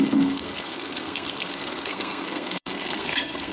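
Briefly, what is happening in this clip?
Magur catfish steaks sizzling steadily as they shallow-fry in hot oil in a steel pan.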